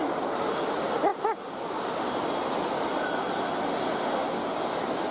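Steady rushing roar of dog-grooming blow dryers, with a thin steady whine above it. A short high call, voice- or whine-like, rises and falls about a second in.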